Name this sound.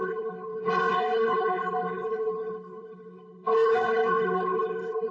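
church bell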